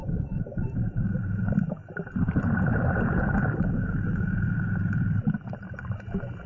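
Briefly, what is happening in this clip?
Scuba diver's regulator breathing underwater.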